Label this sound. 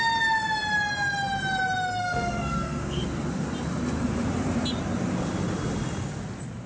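siren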